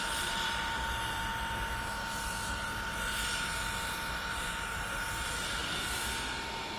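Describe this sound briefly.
Reading & Northern 425, a 4-6-2 Pacific steam locomotive, standing with a steady whine and hiss from its running equipment.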